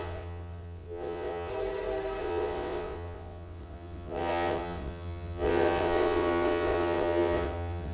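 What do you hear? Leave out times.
CSX freight locomotive's air horn sounding a series of blasts for a grade crossing: long blasts broken by short ones, growing louder as the train approaches.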